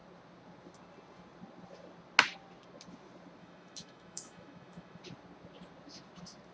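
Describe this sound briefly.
Scattered small clicks and taps of items being handled during a hand-waxing session.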